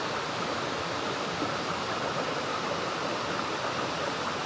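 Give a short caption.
Forest waterfall running: a steady, even rush of falling water.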